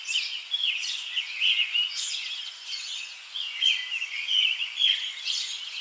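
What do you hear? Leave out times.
A dense chorus of many small birds chirping continuously, with short high chirps overlapping throughout.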